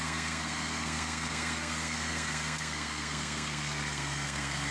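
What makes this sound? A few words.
tractor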